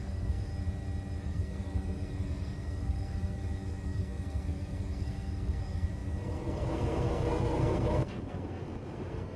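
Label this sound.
motor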